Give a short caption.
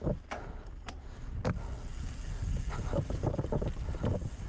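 Mountain bike descending a dirt singletrack: steady wind rumble on the on-bike microphone, tyres rolling over dirt, and frequent clicks and knocks from the bike's parts over bumps. The rumble swells and eases in stretches.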